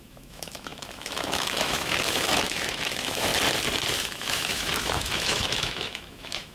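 Clear plastic bag crinkling and rustling as a mass of long hair is unwrapped and pulled out of it, with one sharper crackle about five seconds in, then dying away near the end.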